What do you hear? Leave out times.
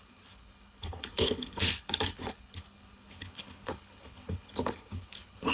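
Scattered faint clicks and knocks of handling as a thermostat circuit board is taken out of a spring-loaded metal PCB holder and the holder's clamp is moved.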